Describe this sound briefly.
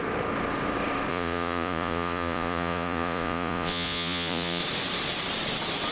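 R32 subway train standing at the platform, its equipment running with a steady hum and a whine.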